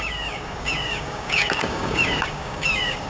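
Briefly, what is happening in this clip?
Red-shouldered hawk calling a run of about five short, downslurred kee-ah notes, with a few sharp clicks among them. A steady rushing noise cuts off just before the calls begin.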